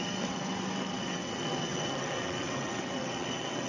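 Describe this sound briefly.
Mazak Integrex-200IV ST CNC turning center running with a steady mechanical hum and hiss.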